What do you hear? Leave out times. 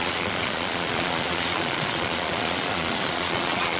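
Steady rushing of river water.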